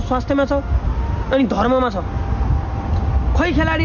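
A man speaking in short phrases with pauses between them, over a steady low background rumble.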